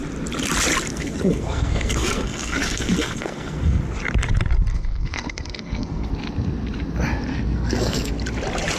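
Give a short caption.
Irregular splashing and sloshing of a hooked pike thrashing at the water's surface as it is landed by hand, mixed with jacket fabric rubbing on the chest-mounted camera.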